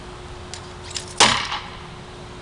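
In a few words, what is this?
airsoft mortar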